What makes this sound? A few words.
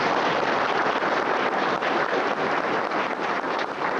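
applause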